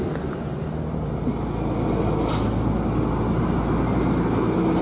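Hino diesel tanker truck approaching up the road, its engine growing steadily louder, with a short hiss about two and a half seconds in.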